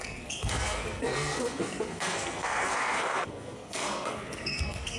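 Badminton shoes squeaking on the court floor in short, high chirps near the start and again about four and a half seconds in, between short noisy bursts of court sound.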